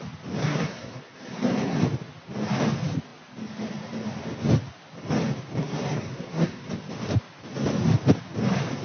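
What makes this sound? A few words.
brush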